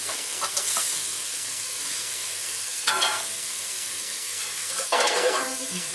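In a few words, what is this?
cooking pot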